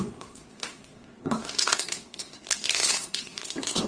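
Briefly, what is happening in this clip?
Scattered soft chewing of instant noodles eaten with chopsticks.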